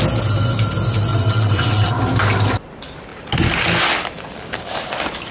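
Water running hard from a bathroom shower mixer tap for about three seconds, with a steady low hum under the rush, cutting off abruptly. Then the pages of a spiral-bound notebook are lifted and turned, with a few light taps.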